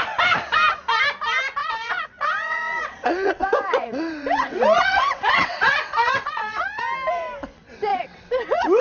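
A man forcing a loud, exaggerated fake laugh, imitating a laughing exercise: quick repeated 'ha' syllables about four a second, then a long drawn-out 'haaa' about two seconds in, with more laughing after.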